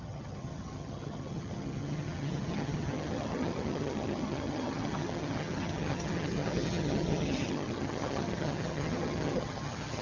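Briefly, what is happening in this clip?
Sea surf breaking and washing over a rocky shore, the rush swelling louder with each breaking wave, with wind buffeting the microphone.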